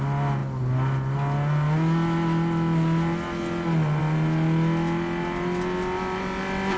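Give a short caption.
Alfa Romeo Twin Spark four-cylinder race car engine heard on board under racing load. Its note climbs and drops back again and again with gear changes and lifts for corners, with several brief breaks.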